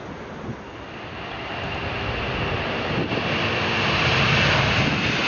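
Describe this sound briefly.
Jet engines of an Edelweiss Air Airbus A320 at climb power, a steady, loud rumble as the airliner climbs away overhead.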